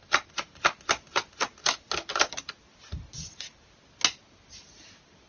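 A tarot deck being shuffled overhand by hand, the cards clicking and slapping together at about four a second. Near the end the shuffling stops and a card is drawn from the deck with one sharp snap.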